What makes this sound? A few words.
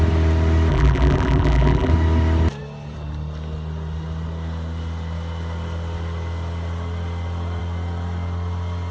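outboard motor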